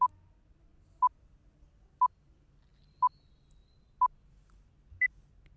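Countdown timer beeps: five short beeps at one pitch, one second apart, then a single higher beep marking the end of the count.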